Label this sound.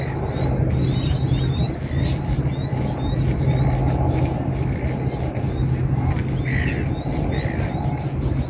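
bird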